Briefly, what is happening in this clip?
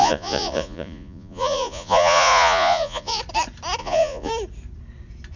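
A baby giggling and laughing in bursts of short calls.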